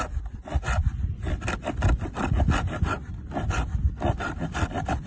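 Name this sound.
knife saw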